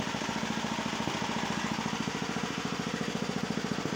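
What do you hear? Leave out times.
Converted Honda GX200 single-cylinder four-stroke engine on a homemade paramotor frame, running steadily at low speed.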